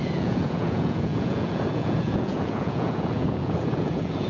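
Wind buffeting the microphone of a phone held while riding on a moving motorbike: a steady low rumble.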